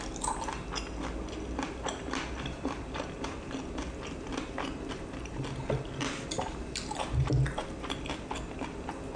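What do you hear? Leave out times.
Close-miked chewing and mouth sounds of a person eating fried rice with stir-fried webfoot octopus and pork belly: a dense run of wet smacks and clicks. Chopsticks now and then scrape and tap against the metal pan.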